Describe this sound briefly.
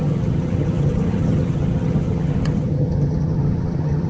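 Airbus A318 cabin noise in flight: the steady rumble of the jet engines and airflow.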